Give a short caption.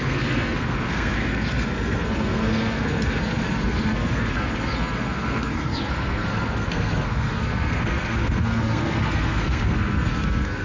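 City street traffic: cars driving past, their engine hum swelling and fading several times.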